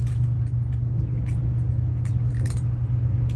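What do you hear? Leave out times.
A steady low mechanical hum, with many small sharp clicks of cats chewing their food over it.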